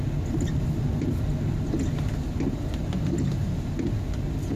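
Car cabin noise while driving uphill on a rain-wet road: a steady low engine and tyre rumble, with scattered light ticks.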